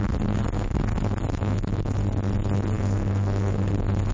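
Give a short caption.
Chrysler Conquest TSi's turbocharged 2.6-litre four-cylinder engine pulling at a steady pitch under way, heard from inside the cabin with a loud wash of road and wind noise.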